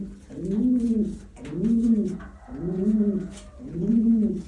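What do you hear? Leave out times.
Domestic pigeons cooing inside their loft.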